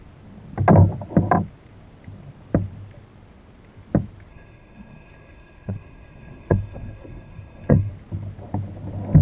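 Irregular knocks and clunks against a plastic kayak as a caught cabezon is unhooked and handled with a fish grip, the loudest cluster about a second in.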